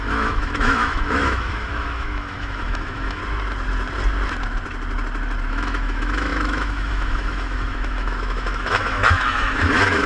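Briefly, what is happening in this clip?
Off-road motorcycle engine revving up and down, heard close from the rider's own bike, with the clatter and knocks of the bike riding over a rough, stony track.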